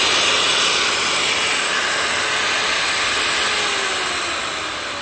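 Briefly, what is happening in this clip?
Makita large angle grinder, with no disc fitted, coasting down after being switched off.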